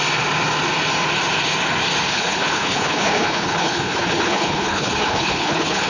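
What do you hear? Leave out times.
Airliner jet engines.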